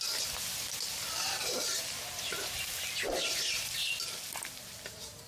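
Chopped onion and green chilies frying in oil in a pan, stirred with a spatula that scrapes and clicks against the pan, with one sharp louder knock a little past halfway.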